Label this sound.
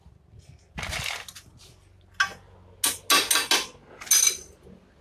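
hand tools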